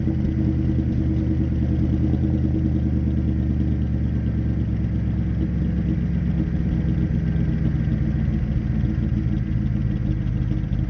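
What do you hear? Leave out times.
Audi S5's 4.2-litre V8 idling steadily at the twin tailpipes, a loud, deep, even burble while it warms up after a cold start.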